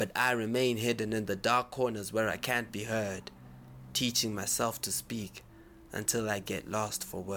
The Book Cafe, Harare, Zimbabwe - Upmost, “Lost for Words…”
Ngonidzashe Tapiwa aka Upmost performs “Lost for Words…”
some were broadcast in Petronella’s “Soul Tuesday” Joy FM Lusaka on 5 Dec 2012:
18 October 2012, 18:02